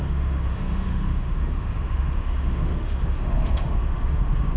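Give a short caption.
Vehicle interior noise while driving: a steady low engine and road rumble heard from inside the cabin.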